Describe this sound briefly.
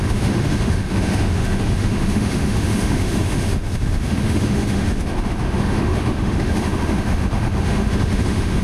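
Loaded tank cars of a freight oil train rolling past close by: a steady low rumble of steel wheels on the rails.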